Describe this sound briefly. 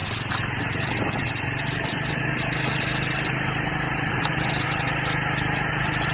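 Motorbike engine running at a steady cruising speed, with a constant low hum under wind and road noise.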